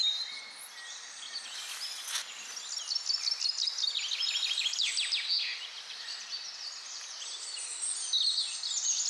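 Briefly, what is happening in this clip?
Small wild birds singing and calling over one another, high chirps and rapid trills coming in bursts over a faint outdoor hiss.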